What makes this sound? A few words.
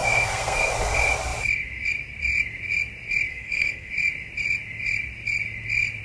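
cricket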